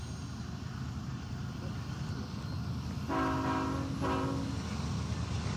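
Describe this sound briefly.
Multi-tone air horn of an approaching BNSF diesel freight locomotive sounding four blasts, the third shorter than the others.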